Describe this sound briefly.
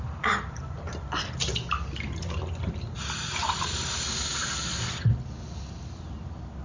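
A few light handling clicks and knocks.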